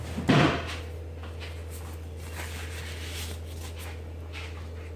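A single sharp knock about half a second in, then faint rustling and small clicks as hands handle the sausage filling and a plastic piping bag.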